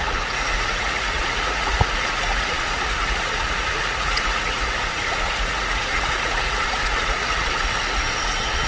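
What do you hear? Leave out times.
River water flowing steadily around the wading angler, a constant rush of current over a shallow riffle.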